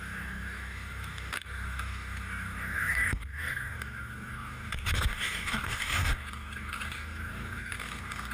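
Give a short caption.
ATV engine running steadily with a whine as the machine ploughs through deep snow.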